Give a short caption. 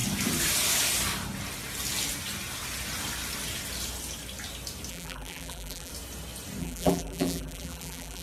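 Handheld shower head spraying water onto a dog's coat and the shower floor: a steady hiss, with a few soft knocks and thumps.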